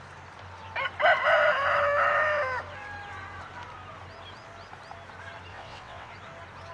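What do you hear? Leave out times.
Australorp chickens: a rooster crows several times.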